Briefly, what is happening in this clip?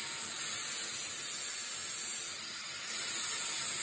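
Angle grinder running with its wheel pressed against a metal rod that spins in a drill press chuck, the drill press serving as a makeshift lathe.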